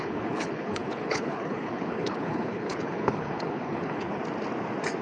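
Steady rush of a flowing river, with scattered short clicks as cooked river snails are picked out of a metal pot and eaten.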